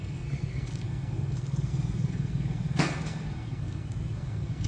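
Steady low rumble of a running engine, with a short sharp clatter about two and a half seconds in.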